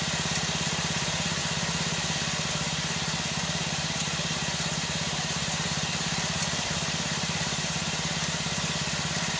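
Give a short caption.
Small lawn mower engine idling steadily, an even hum that holds the same pitch and level throughout.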